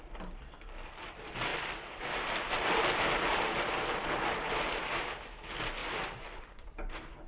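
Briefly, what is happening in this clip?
Sewing machine running steadily, stitching the long final burrito-roll seam of a parafoil kite.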